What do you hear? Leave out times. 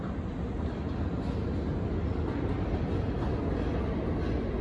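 Pullman Standard R46 subway train pulling into the station, growing louder as it comes in, with wheels clacking over rail joints.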